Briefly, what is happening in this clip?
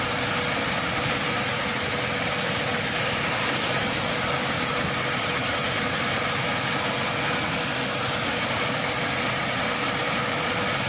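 New Holland combine harvester travelling on the road, its diesel engine running steadily with a constant whine above the engine noise.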